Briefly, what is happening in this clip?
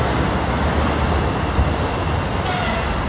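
Steady road traffic noise: an even hiss over a low rumble.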